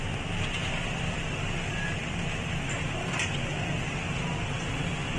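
Steady whirring hum of running workshop machinery and fans, with one brief light tick a little past the middle.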